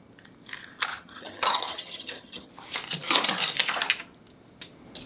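Clear acetate mousse strip being peeled off the side of a set cake, crinkling and rustling in a run of quick bursts for about three and a half seconds, then a couple of short crinkles.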